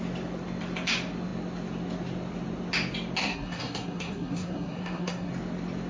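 Steady low hum of a refrigerator, with scattered light clicks and taps, the loudest about a second in and again about three seconds in.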